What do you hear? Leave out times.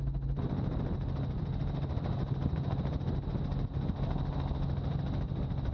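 Helicopter engine and rotor running steadily, heard from inside the cabin as a constant low hum.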